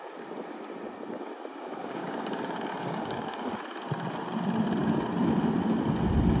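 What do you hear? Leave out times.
Diesel engine of a Kubota SVL97-2 compact track loader running steadily.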